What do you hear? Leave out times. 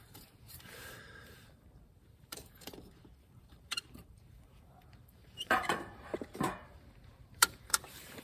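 Scattered clicks and knocks of things being handled.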